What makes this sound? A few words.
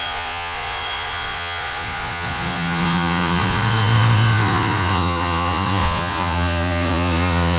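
angle grinder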